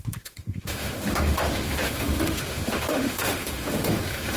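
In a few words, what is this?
charcoal grill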